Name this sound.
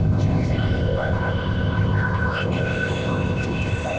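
vehicle horn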